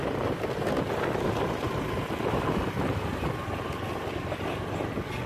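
Steady rumbling noise of riding along a dirt track, with wind buffeting the microphone.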